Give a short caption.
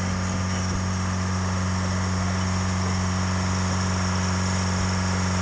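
Pettibone Speed Swing's diesel engine running close by at a steady, even pitch as the machine pushes its bucket through deep snow along the rail.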